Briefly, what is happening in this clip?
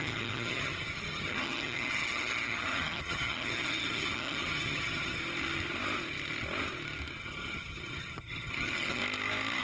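Racing quad's (ATV's) engine revving hard and dropping off over and over as it is ridden around a dirt motocross track: the pitch climbs through each burst of throttle.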